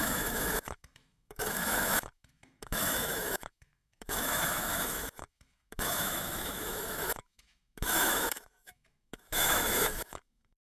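A knife blade slicing through sand packed in a bowl: seven gritty scraping cuts, each about a second long, with short pauses between them.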